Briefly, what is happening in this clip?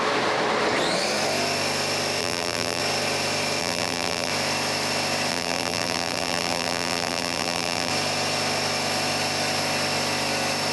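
Laser engraving machine running while it engraves a stone tile: a steady, loud mechanical whir.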